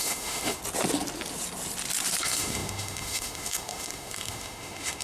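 Hand trowel and hand working loose garden soil to plant a bulb: a run of soft scrapes and crackles of soil and leaves, loudest about two seconds in.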